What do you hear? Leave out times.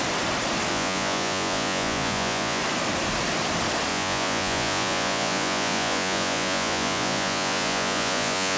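Rogie Falls, a waterfall and rapids on the Black Water river, with the water cascading down the rocks in a loud, steady rush.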